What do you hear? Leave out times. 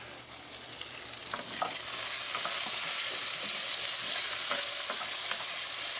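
Salt pork cubes sizzling in hot fat in a cast iron Dutch oven as the fat renders out, with a wooden spatula stirring and scraping them.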